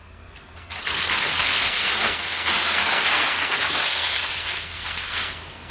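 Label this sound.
plastic wrap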